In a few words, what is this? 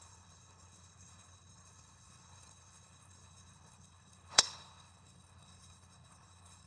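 golf shot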